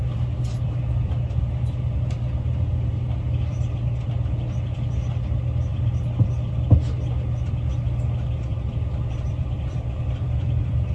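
Steady low hum from a running appliance or machine, with a few faint clicks and taps, one a little louder about six and a half seconds in.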